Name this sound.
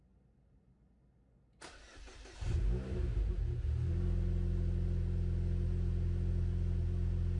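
car engine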